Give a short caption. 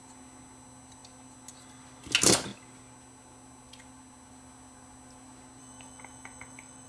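Hands handling the small plastic parts and circuit boards of a security camera being taken apart.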